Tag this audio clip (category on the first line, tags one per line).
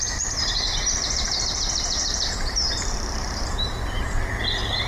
Soundscapes > Nature
alice-holt-forest
field-recording
meadow
natural-soundscape
nature
phenological-recording
raspberry-pi
soundscape